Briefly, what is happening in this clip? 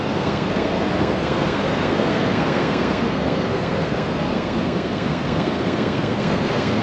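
Ocean surf breaking and washing up a sandy beach: a steady rush of noise that swells slightly a few times.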